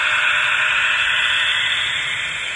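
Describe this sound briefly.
HO-scale model train running past on the layout track: a steady hissing rush of wheels and motor that swells as the locomotive comes close and eases off again after it passes.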